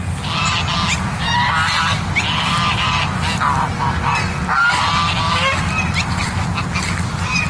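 Flock of domestic geese honking on and off, several short calls overlapping, the loudest about four and a half seconds in.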